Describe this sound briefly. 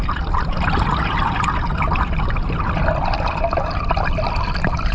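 Water gurgling and sloshing around a handheld camera as it is dipped in and out of the water.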